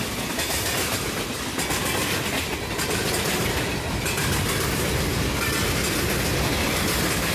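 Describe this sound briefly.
Freight locomotive's horn sounds two long blasts.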